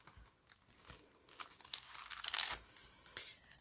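Card and paper rustling and scraping as glitter-edged card tags are slid out of a paper pocket, with small clicks; faint at first, loudest around the middle.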